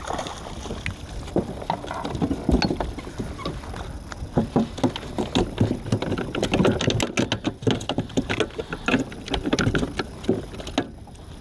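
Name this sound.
kayak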